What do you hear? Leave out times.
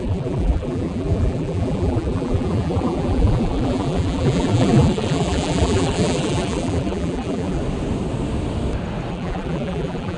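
Steady wash of ocean surf on a rocky shore, with wind on the microphone.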